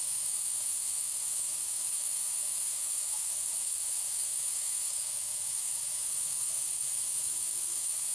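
Steady high-pitched hiss with no other events.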